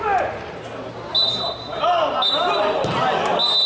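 Referee's whistle blown three times, two short blasts and then a long one that runs on: the full-time whistle ending the match. Voices call out under it.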